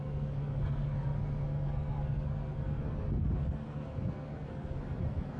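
Idling car engine heard from inside the cabin, a steady low hum, with a brief low thump about three and a half seconds in as the car door is opened.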